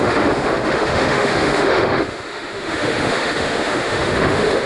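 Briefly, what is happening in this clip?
Typhoon-force wind in the inner core of a Category-3 typhoon, gusting hard and buffeting the microphone.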